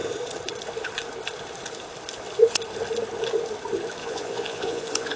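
Underwater sound picked up by a diver's camera: a steady low hum and watery hiss with scattered sharp clicks and crackles, one louder click about two and a half seconds in. Diver's bubbles gurgle briefly at the start and fade.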